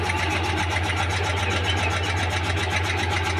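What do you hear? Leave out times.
Truck tyre being inflated: air hissing through the hose chuck into the tube valve over the steady, quickly pulsing hum of an air compressor.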